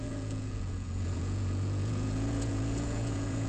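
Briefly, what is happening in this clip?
Polaris RZR side-by-side's engine running under load, heard close from inside the open cab, its revs rising and falling again and again as it picks its way over rocks.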